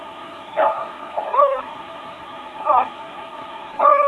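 Hunting hounds baying faintly: a string of short single-note bays, roughly one a second, typical of hounds running a rabbit.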